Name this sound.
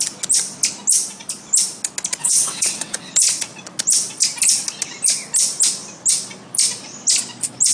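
marmoset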